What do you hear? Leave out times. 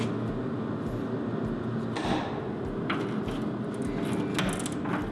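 Ratchet wrench and hand tools working the mounting bolts of a car's heavy rear bumper: irregular metallic clicks and knocks, a few sharper ones spread through, over a steady background hum.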